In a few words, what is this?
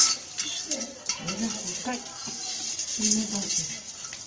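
voices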